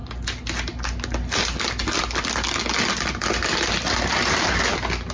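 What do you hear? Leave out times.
Metallic anti-static bag crinkling and rustling as it is worked off a graphics card, a run of irregular crackles with a few sharper crunches.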